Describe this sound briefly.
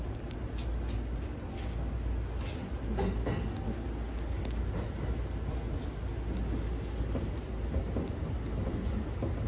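Electric commuter train running, heard from inside at the front: a steady low rumble with wheels clicking over rail joints now and then.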